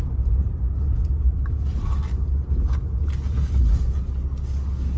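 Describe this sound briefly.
Pickup truck cab interior while driving slowly on a dirt road: a continuous low rumble of engine and tyres, with scattered clicks and rattles.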